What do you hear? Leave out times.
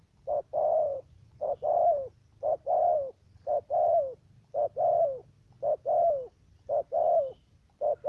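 Spotted dove cooing.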